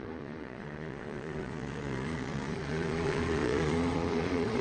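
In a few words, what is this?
race cars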